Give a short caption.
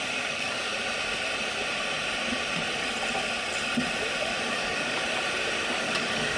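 A steady hiss with a few faint, scattered clicks and taps as a gloved hand wipes a stainless steel cooker hood with a cloth.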